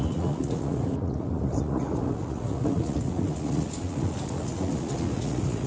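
Loud, steady rain noise with a continuous low rumble, like a thunderstorm picked up by a phone microphone.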